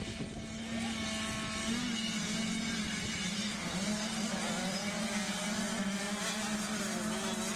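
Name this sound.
dirt bike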